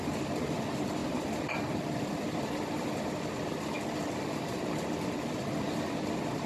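Steady hum and hiss of a kitchen range hood fan over green vegetables cooking in a wok, with one sharp clink, typical of chopsticks against the wok, about one and a half seconds in.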